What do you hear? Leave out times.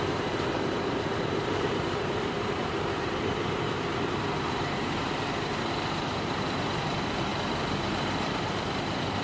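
Plastic crushing and washing line running, with loud steady machinery noise from the plastic crusher and conveyor motors.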